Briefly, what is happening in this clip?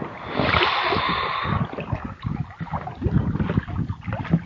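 Oars dipping and splashing as a small rowboat is rowed across calm water, with water lapping against the hull.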